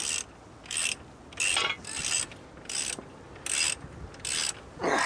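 Ratchet wrench clicking in repeated strokes, about eight in a row at a steady pace, while a front disc-brake caliper's mounting bolts are tightened back in.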